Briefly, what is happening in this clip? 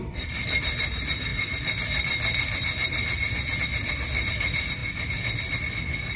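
Coffee beans rattling and sliding inside a Nuvo ceramic hand roaster as it is shaken, a continuous rasping rattle.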